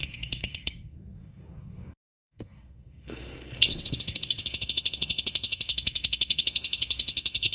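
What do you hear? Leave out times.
Fischer's lovebird singing a long 'ngekek'.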